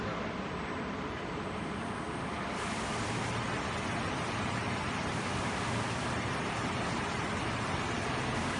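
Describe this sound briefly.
Zayer CNC milling machine drilling with a gold-coloured drill, a steady hiss of coolant spraying off the tool over the running of the machine.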